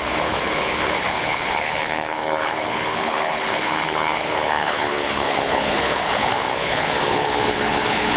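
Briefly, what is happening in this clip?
Turboprop engines of a de Havilland Canada DHC-6 Twin Otter running on the ground: a steady propeller drone under a high turbine whine.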